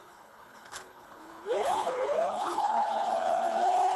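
FPV quadcopter's brushless motors spinning Gemfan 51466 props on a 5S battery, heard from the onboard camera. The motors hum at low throttle for about a second and a half, then the throttle is punched: the whine jumps in loudness, swoops up and down in pitch twice, and settles into a steady high whine that climbs slightly near the end.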